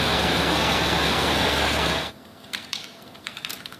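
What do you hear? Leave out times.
Industrial site ambience.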